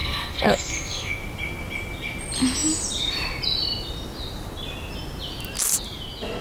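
Birds chirping over faint outdoor background noise, with sharp clicks about half a second in and again near the end, the second the loudest sound.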